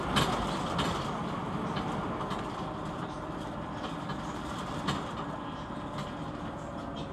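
Cabin noise of a Scania NewOmnicity city bus on the move: steady engine and road noise with rattles and knocks from the body and fittings. The loudest knocks come a little under half a second in and about four and a half seconds in.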